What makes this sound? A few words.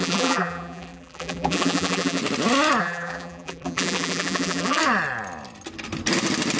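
impact wrench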